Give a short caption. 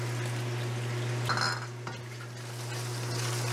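Chopped garlic sizzling in hot oil in a stainless steel wok, stirred with a silicone spatula that clicks and scrapes against the pan, over a steady low hum.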